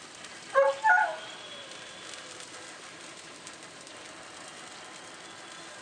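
Steady hiss and sizzle of a gas barbecue roasting a turkey on a rotisserie spit, with a brief two-part pitched sound about half a second in.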